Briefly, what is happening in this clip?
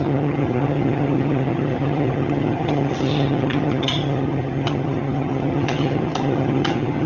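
Pizza dough being pressed and rolled out with a wooden rolling pin on a floured board.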